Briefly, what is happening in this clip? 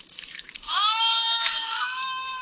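Liquid trickling and splashing.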